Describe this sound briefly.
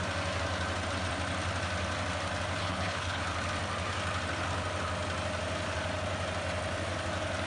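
Kubota SR40 combine harvester working in a rice field: its diesel engine and threshing machinery run steadily with a low hum.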